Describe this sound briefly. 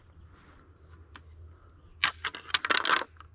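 Deer antlers rattled together as a call to draw in a rutting buck.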